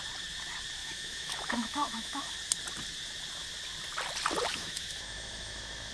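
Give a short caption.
Steady drone of a chorus of calling frogs and insects.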